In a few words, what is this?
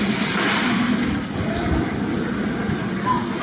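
baby monkey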